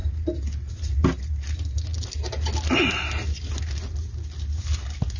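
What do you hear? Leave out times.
Hands handling a tape-wrapped wiring lead and plastic connector: scattered clicks and rustling.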